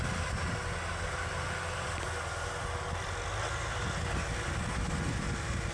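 Kubota farm tractor's diesel engine running steadily under load as it pulls a tillage implement through dry, cloddy soil: a continuous low rumble.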